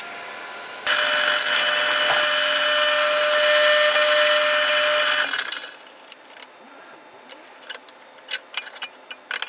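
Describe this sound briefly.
Sharp metallic taps and clinks from hand tools working small brass parts at a bench vise, some in quick rattling runs.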